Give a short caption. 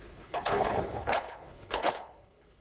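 Metal clanks, knocks and clicks from the latch at the top of a curtainsider trailer's side post, worked by hand with a flat lever bar. They come in three bunches, with a rougher scraping noise in between.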